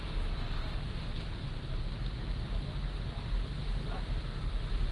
Zhonghua Rd., Magong City - Traffic Sound
Traffic Sound, In the side of the road